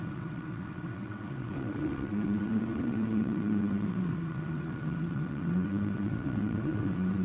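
Storm wind howling: a low moan that wavers up and down in pitch, swelling about one and a half seconds in and easing near the end, over a steady faint high hum.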